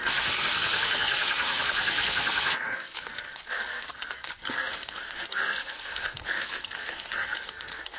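Airsoft rifle firing on the gun-camera's own gun: two short bursts, then one long rapid-fire burst of about two and a half seconds. After it come lighter scattered clicks and rustling.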